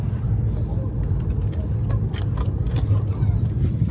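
Steady low hum from inside a passenger ferry, with faint background voices and a few light clicks about two seconds in.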